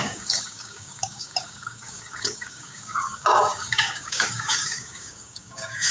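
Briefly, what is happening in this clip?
Water and meat sloshing in a cooking pot as they are stirred with a spoon, with a few sharp knocks of the spoon against the pot.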